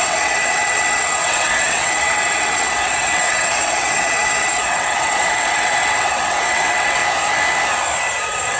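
Hand-held blow dryer running steadily, a faint airy whoosh with a thin high whine, as it blows wet acrylic paint across a canvas in a Dutch pour.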